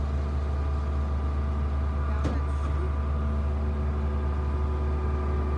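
Concrete pump truck's diesel engine running steadily: a constant low drone with a steady higher tone over it. A single sharp click about two and a half seconds in.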